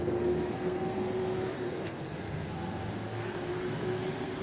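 Steady city street traffic noise with a motor-vehicle engine hum that drifts slightly in pitch.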